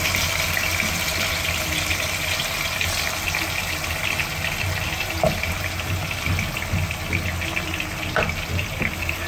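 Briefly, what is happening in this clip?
Marinated chicken pieces sizzling as they fry in hot oil in a non-stick pan.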